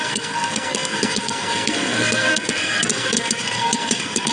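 Fireworks going off in a rapid, irregular barrage of sharp bangs, about four or five a second, as a volley of comet shells with crackling tails shoots up.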